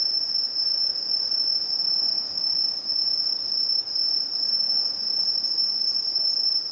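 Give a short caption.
Crickets singing in a steady, unbroken high trill.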